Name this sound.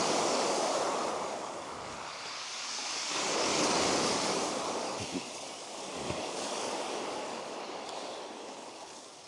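waves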